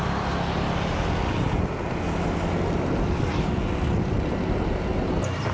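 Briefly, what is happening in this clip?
A moped's small engine running steadily at cruising speed, heard from the rider's seat with wind and road noise rushing over the microphone.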